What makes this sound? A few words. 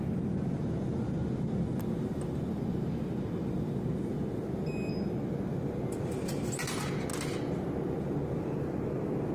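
subway train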